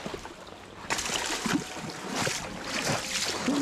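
Lake water sloshing and splashing around a person wading waist-deep, with wind on the microphone. The water noise grows louder and brighter about a second in.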